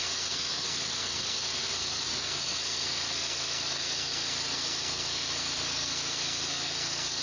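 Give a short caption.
Portable band sawmill running, its engine working steadily while the band blade saws lengthwise through a log.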